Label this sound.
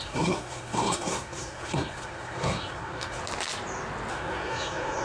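pavers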